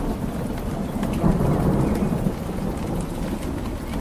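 Steady background noise: a low rumble under a rushing hiss that swells midway, with scattered faint ticks.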